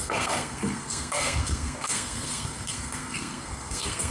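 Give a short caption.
Metal spoon clinking and scraping on ceramic plates and bowls, mixed with close chewing and mouth noises of people eating. The clicks come irregularly.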